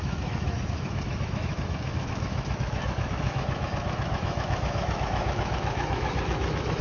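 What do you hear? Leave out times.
An engine running steadily at low speed: a low, even rumble that holds throughout.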